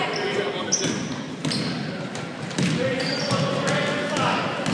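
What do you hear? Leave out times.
A basketball being dribbled and bouncing on a hardwood gym floor, with shouts and chatter from players, coaches and spectators echoing around the gym.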